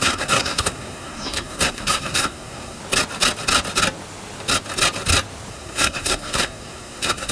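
Lime rind being grated on a stainless steel box grater: quick rasping strokes in bursts of four or five, with short pauses between.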